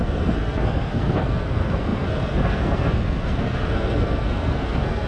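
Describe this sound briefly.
Road vehicle engine and road noise while driving.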